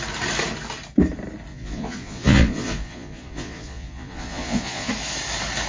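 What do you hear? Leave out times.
Tissue paper rustling and crinkling as a pair of golf shoes is unwrapped and lifted out of its box, with sharp knocks and thumps as the shoes are handled and set down.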